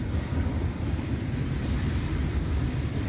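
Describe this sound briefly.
Double-stack intermodal freight train rolling past close by: a steady, loud rumble of steel wheels on the rails from the container-laden well cars.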